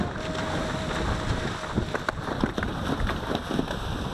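Horses going through a water jump: water splashing and spraying, with short thuds of hooves, and wind buffeting the microphone.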